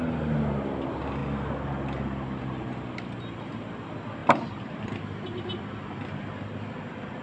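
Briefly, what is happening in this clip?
Sharp knocks of hand work on the rooftop edge.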